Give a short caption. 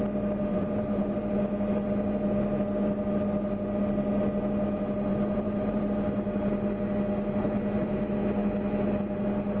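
Aircraft engine droning steadily in flight, heard from inside the cabin.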